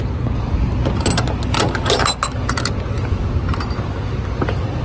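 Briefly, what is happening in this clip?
Keys jangling in short, irregular bursts as someone walks along a semi-trailer, over a steady low engine hum from an idling truck.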